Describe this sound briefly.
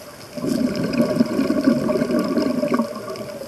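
Scuba diver breathing through a regulator underwater.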